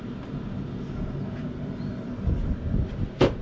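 Metal door of a Pit Boss Platinum Brunswick vertical pellet smoker being swung shut and latched: a few dull thuds, then a quick series of sharp metal clunks and clicks near the end, over a steady low hum.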